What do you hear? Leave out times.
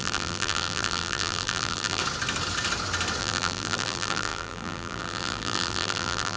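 Half-horsepower bench grinder's motor running the belt-sander attachment fitted to its side, with a steady hum, while a block of wood is sanded on the belt.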